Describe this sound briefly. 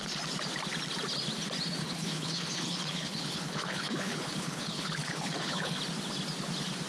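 Small splashes and sloshing of water as a hooked trout is played at the surface and drawn into a landing net.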